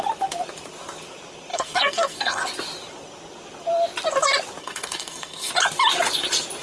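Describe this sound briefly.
A liquid lipstick tube being shaken by hand in several short bursts, each a quick cluster of clicks, to mix a formula that has separated in the tube.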